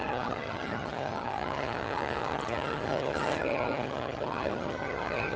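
Indistinct chatter of several spectators' voices at a steady, moderate level, with no single voice clear.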